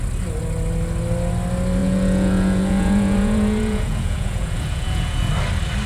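Rally car engine at a rally start line, its note climbing steadily for about four seconds and then dropping away, over a constant low rumble of other engines.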